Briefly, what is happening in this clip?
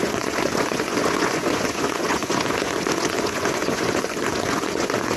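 Steady rain falling: an even hiss of rain with many separate drops ticking throughout.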